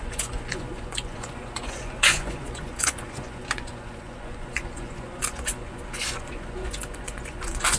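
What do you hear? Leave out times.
Close eating sounds of someone chewing and sucking meat from boiled crab shells and legs, with scattered sharp clicks and cracks of shell.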